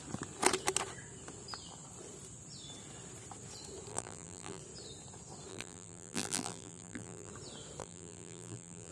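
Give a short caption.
Bare hands scraping and digging through dry, crumbly soil and dead leaves, with scattered crackles and a few louder scrapes.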